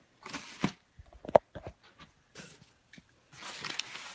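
Newspaper rustling as it is handled, in short patches, with one sharp knock about one and a half seconds in and a longer stretch of rustling near the end.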